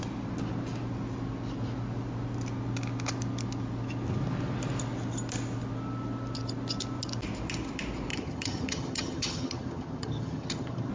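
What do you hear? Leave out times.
Light metallic clicks and taps of a hex screwdriver, small screws and a metal top plate against a metal scale model truck chassis as the plate is fitted and screwed down.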